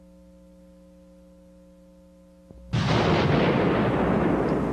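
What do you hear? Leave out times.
A faint steady electrical hum.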